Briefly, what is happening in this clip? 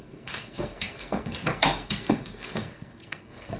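Saint Bernard puppy and black Labrador scuffling on a hard floor: irregular clicks and scrapes of claws and paws on the laminate and tile, with a few short, soft dog noises.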